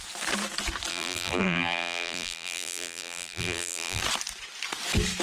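Footsteps and twigs crackling on the forest floor while cut logs are handled, with a short sound falling in pitch just under one and a half seconds in and a sharp wooden knock about four and a half seconds in as a log is dropped onto the pile.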